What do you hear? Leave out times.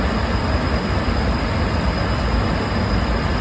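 Steady cabin noise of a jet airliner in flight, picked up by a passenger's phone at the window seat.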